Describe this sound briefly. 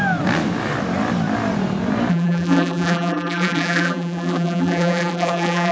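Dirt bike engine revving up and down over and over as the bike spins through mud.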